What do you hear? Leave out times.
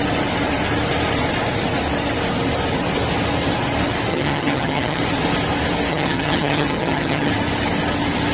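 Tracked diamond wire saw machine running steadily as it cuts through reinforced concrete, with a constant machine drone.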